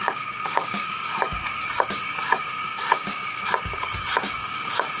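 A knife slicing an apple thinly on a cutting board, the blade knocking on the board in an even rhythm, about every half second.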